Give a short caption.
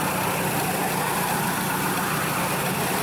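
Car engine idling, a steady hum heard from inside the cabin.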